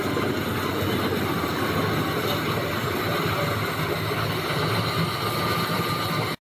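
Tractor-mounted combine harvester on a John Deere 5075E, its diesel engine and threshing machinery running steadily under load while harvesting paddy. The sound drops out to silence for a moment near the end.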